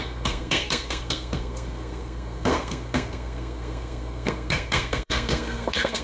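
Hands pressing and patting a ball of soft puff pastry dough on a floured countertop: irregular soft slaps and taps, the loudest about two and a half seconds in.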